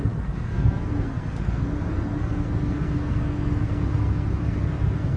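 Semi-truck engine and road noise heard inside the cab while driving: a steady low rumble with a steady droning tone that drops out for a second or so about half a second in.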